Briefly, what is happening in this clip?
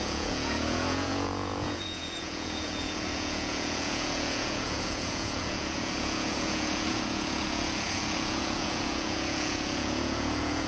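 Small ATV engine running under way, heard from on board while riding.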